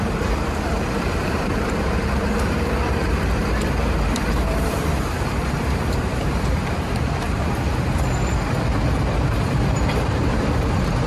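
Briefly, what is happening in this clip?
Steady city street noise: a continuous low rumble of road traffic, with a few faint clicks.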